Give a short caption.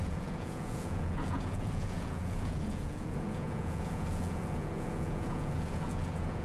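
DAF SB120 Wright Cadet single-deck bus heard from inside the passenger saloon while driving: the engine and Allison automatic gearbox run steadily, the engine note shifting in pitch a few times, with occasional knocks and rattles from the body and fittings.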